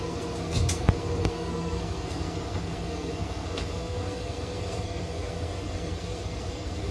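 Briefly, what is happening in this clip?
Potain MC 310 tower crane heard from its cab: a steady drive-motor hum with held tones as the crane slews, over a steady rush of rain and wind. Several dull knocks cut through.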